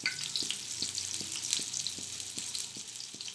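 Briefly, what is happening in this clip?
Tofu cubes frying in hot oil in a wok, a steady sizzle, with a spatula stirring and scraping through them.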